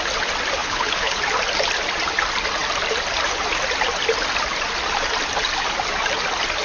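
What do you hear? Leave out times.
River water flowing calmly downstream: a steady, even sound of running water with no change throughout.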